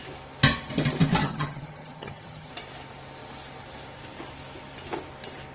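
Spatula knocking and scraping against a nonstick wok as stir-fried vegetables are tossed, over a light, steady sizzle. The loudest clatter comes about a second in, followed by a few single taps.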